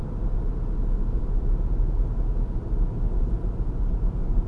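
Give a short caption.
Inside the cabin of a 2018 Toyota C-HR on the move: steady low rumble of its four-cylinder engine and CVT, with tyre and road noise.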